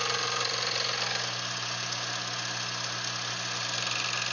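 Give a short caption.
Small grinding wheel of a homemade radius-grinding attachment on a lathe running with a steady hum, as a form tool is swung against it by hand.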